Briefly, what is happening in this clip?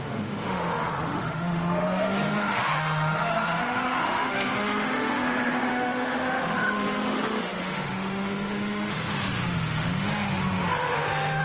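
Mitsubishi Lancer Evo IX's turbocharged 4G63 four-cylinder, tuned to about 420 hp, revving up and down over and over as the car drifts. The tyres squeal and skid under it.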